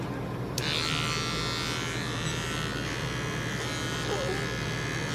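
Cordless electric hair clippers shaving the fur on a cat's foreleg: switched on about half a second in, then buzzing steadily.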